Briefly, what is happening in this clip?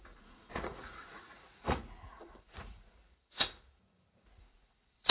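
Sliding window sashes being set into their frame and track: a series of knocks and clunks with a short sliding rush between them.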